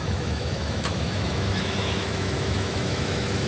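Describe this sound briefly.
Steady road traffic noise of vehicle engines running.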